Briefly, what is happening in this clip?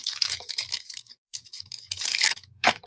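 Clear plastic craft packaging crinkling and rustling as it is handled, in irregular bursts.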